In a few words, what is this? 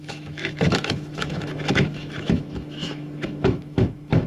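knocking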